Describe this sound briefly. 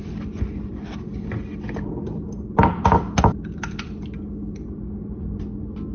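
Eggs being cracked on the rim of a glass bowl.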